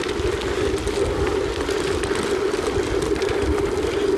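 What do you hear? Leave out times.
A vehicle rolling steadily along a gravel forest track: a constant mid-pitched hum over low rumble.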